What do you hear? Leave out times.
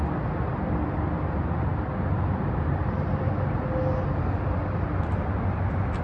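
Pickup truck idling: a steady low rumble with a hiss over it.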